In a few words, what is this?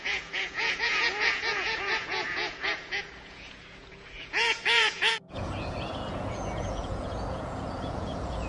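duck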